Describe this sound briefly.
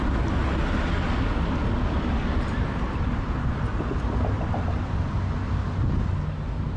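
Steady city street noise from road traffic, with a constant low rumble of wind on the microphone.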